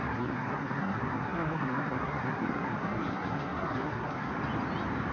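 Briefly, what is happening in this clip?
Miniature steam locomotives working slowly along a ridable miniature railway, heard under a steady rushing noise.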